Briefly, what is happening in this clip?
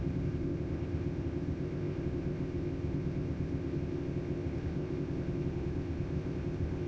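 Boeing 757-200's jet engines and airflow heard from a window seat over the wing.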